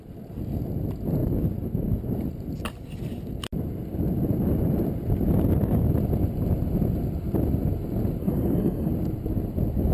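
Wind buffeting a GoPro Hero2's microphone, mixed with the rumble of full-suspension mountain bike tyres rolling on pavement, a low, steady roar that grows louder from about five seconds in. Two sharp clicks come around three seconds in.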